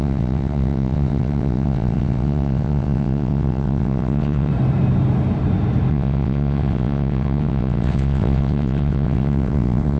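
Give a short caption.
Airbus A330 cabin noise on landing, heard from inside the cabin.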